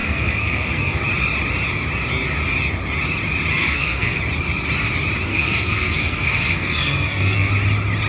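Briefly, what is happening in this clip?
Dawn chorus of many birds chirping continuously over a low, steady rumble of distant traffic.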